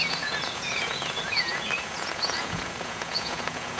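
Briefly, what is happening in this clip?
Steady hiss of falling rain, with birds chirping and singing in many short, twisting phrases over it.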